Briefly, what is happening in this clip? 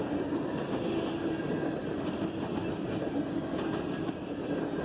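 Covered hopper cars of a CSX freight train rolling past close by: a steady rumble and rattle of steel wheels on the rails.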